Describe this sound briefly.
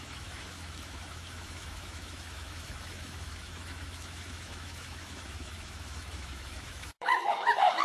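Water trickling steadily into a garden fish pond.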